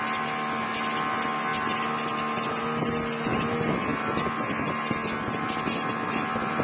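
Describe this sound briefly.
Outboard motor running steadily at towing speed, with its engine note holding level over the rush of the wake and spray behind the boat.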